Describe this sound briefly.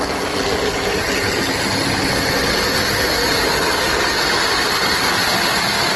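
00 gauge model of a Princess class steam locomotive running on the layout with its coaches.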